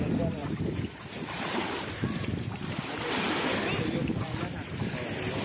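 Small waves washing on a sandy shore, with wind buffeting the microphone and faint voices in the background.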